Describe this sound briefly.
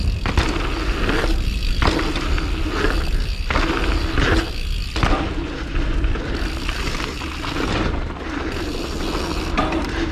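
Mountain bike rolling over a hard dirt trail, heard from the handlebars: steady tyre rumble and wind noise.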